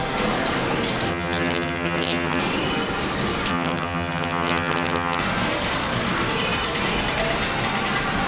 Another recording of the same place. This time in the third floor of the building with a little different game structure.
international city scapes - topographic field recordings and social ambiences